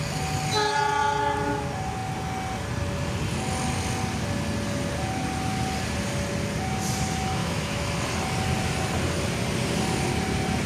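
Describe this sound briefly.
CC203 diesel-electric locomotive hauling loaded tank wagons at a crawl, its engine rumbling steadily as it approaches under a trackwork speed restriction.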